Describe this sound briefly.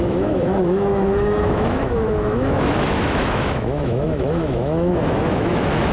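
An engine running with a steady rushing noise.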